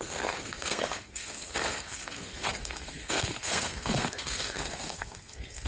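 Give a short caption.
Footsteps through dry forest undergrowth, with twigs and brush crackling and snapping underfoot at an uneven pace.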